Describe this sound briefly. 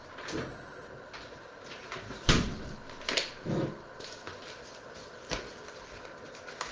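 Scattered knocks and clatter of someone moving about a kitchen, with quiet gaps between.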